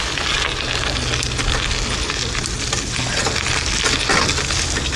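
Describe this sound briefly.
Schwinn Copeland hybrid bike rolling along a trail on its gravel tires: a steady crackling hiss of tires over dirt and grit over a low rumble.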